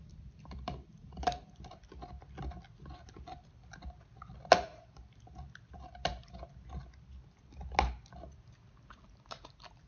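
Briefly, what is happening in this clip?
Dog gnawing and licking a large bone.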